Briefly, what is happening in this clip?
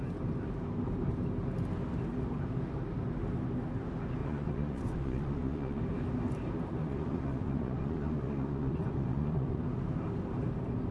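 Steady engine and road noise of a car driving, heard from inside the cabin as a low, even rumble with a faint hum.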